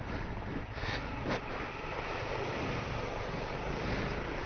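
Motorcycle ridden through a water crossing: the engine runs steadily while water splashes around the wheels, with wind on the microphone.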